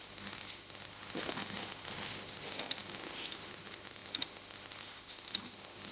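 Computer mouse clicking a few times, mostly in quick press-and-release pairs, over a steady background hiss.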